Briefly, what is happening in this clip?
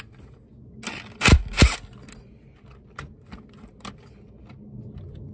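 Ridgid cordless impact wrench hammering on the crank pulley bolt in several short bursts with quiet pauses between, working the tight crank bolt loose.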